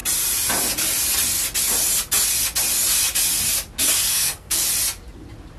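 Aerosol spray can hissing as it is sprayed onto the back of a floor tile, in about eight short bursts with brief pauses, then stopping a little after four and a half seconds in.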